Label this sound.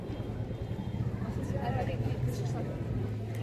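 motorcycle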